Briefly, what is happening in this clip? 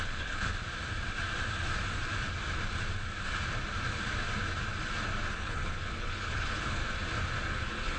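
Steady wind rush and road noise on a camera mounted on the body of a solar race car at speed, heavy in the low end.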